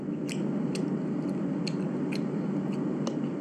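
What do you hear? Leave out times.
Loud close-up chewing and munching right into a phone microphone: a dense wet noise with irregular crunchy clicks.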